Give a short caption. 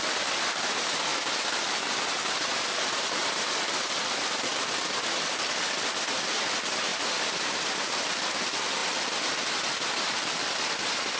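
Long hanging strings of firecrackers going off in a loud, continuous rapid crackle of bangs so dense that they run together without a pause.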